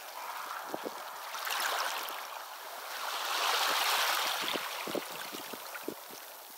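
Small waves washing faintly onto a muddy tidal shore, swelling twice, about one and a half and three and a half seconds in, with scattered soft pops.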